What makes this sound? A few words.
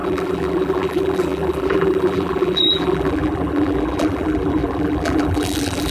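water pouring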